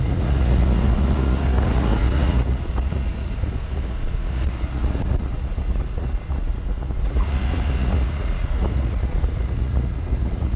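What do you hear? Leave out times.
A motorcycle engine running under way, under heavy wind rush on the microphone.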